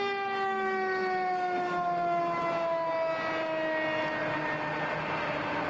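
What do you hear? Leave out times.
A fire engine's mechanical Q siren winding down.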